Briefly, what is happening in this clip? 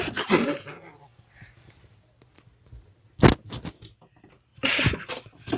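Kittens play-fighting: a string of short noisy bursts and scuffles.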